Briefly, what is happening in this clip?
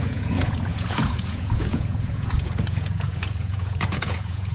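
A boat motor running steadily with a low hum, with scattered splashes and knocks as a landing net works a catfish at the water's surface.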